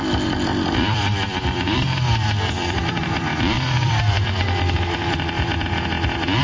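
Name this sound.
moped engine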